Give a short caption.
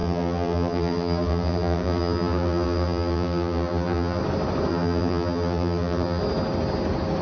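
Helicopter engine starting up in the cockpit with the doors off.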